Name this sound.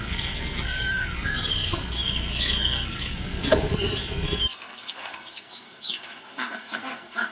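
chick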